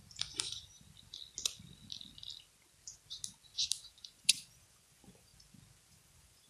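Soft, irregular clicks of a cat's tongue licking its fur as it grooms itself, with one sharper click about two-thirds through; otherwise near silence.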